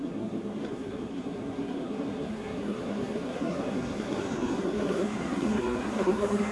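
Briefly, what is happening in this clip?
Small jet turbine engine on a subscale research UAV, running just after start and spooling up. A thin high whine rises steadily in pitch over a steady rushing noise, growing louder throughout.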